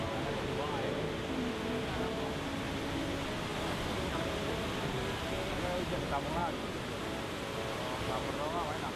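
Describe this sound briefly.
Steady rushing of water from the waterfalls cascading beneath the trestle and around the passing riverboat, with faint voices of other passengers underneath.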